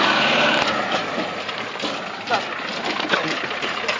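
Land Rover Defender's engine running, louder in the first second and a half and then easing off, with short bursts of voices over it.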